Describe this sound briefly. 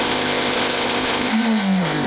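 Turbocharged 1500-horsepower drag-racing Chevette engine held at high revs.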